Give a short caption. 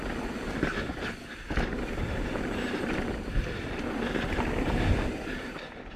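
Intense M16 downhill mountain bike descending a dirt forest trail: tyres on dirt and the frame, chain and parts rattling and clattering over roots and rocks, with many small knocks.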